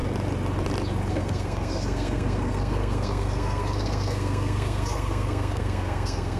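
Motorbike engine running steadily at low speed under the rider, with road and wind noise. Short high chirps come in now and then.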